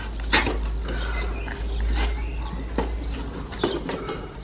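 Manual tyre changer being worked on a steel-rimmed spare wheel: a few short, sharp metal clicks and knocks, spaced irregularly, as the steel lever arm is levered against the wheel.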